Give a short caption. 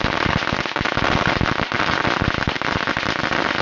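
A long string of firecrackers going off, a dense unbroken crackle of rapid pops that starts suddenly and keeps going without pause.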